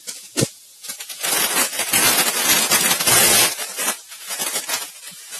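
Foil wrapper of a Topps Chrome basketball card pack being torn open and crinkled by hand, faint, with the loudest rip about three seconds in.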